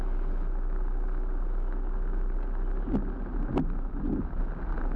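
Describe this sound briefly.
Heavy rain on a car, heard from inside the cabin as the car rolls slowly: a steady, muffled rain noise over a low rumble, broken by a dozen or so irregular thuds.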